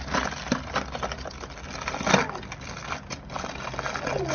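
Small clear plastic packaging bag crinkling as it is handled and opened by hand: a run of faint, irregular crackles, the loudest about two seconds in.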